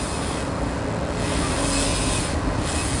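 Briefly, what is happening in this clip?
Street traffic noise.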